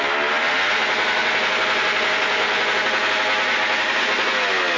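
A vehicle engine running, its pitch rising about a second in, holding steady, then dropping near the end.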